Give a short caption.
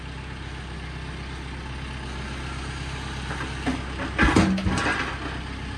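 Tractor engine running steadily while its loader forks set two pine logs onto a sawmill's log deck.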